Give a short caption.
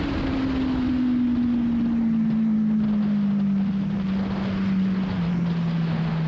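Honda CBR1000 sport bike's inline-four engine running under way.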